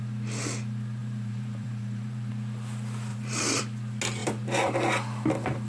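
Two short sniffs through the nose about three seconds apart, then a few light clicks and taps of small objects being handled, over a steady low hum.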